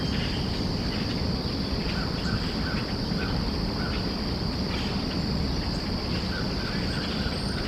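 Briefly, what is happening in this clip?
Late-summer chorus of insects, crickets trilling as one steady high-pitched drone, with scattered faint bird chirps over a low, steady background noise.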